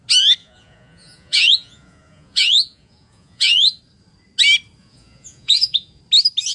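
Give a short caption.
Long-tailed shrike singing loudly.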